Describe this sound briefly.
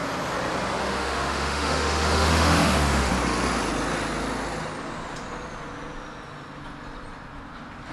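A motor vehicle passing close by.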